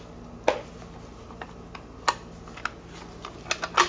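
Plastic fly box being handled and opened, its latch clicking and lid snapping: a handful of sharp plastic clicks spread out, with a quick cluster of them near the end.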